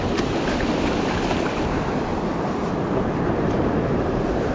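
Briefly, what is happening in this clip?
Steady wind buffeting the microphone over the wash of surf breaking on the shore.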